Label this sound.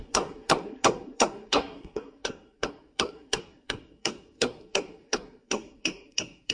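hammer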